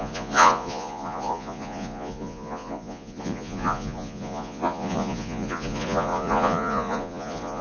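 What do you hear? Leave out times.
Hens clucking and calling.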